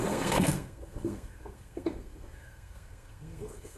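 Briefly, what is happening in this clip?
Hand tools rattling and clinking on a garage floor as wrenches and sockets are picked through.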